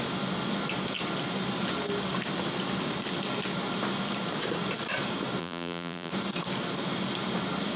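Boiled crawfish being peeled by hand: scattered small clicks and wet squishes as the shells crack and pull apart, the sharpest a few seconds apart near the middle and end, over a faint steady hum.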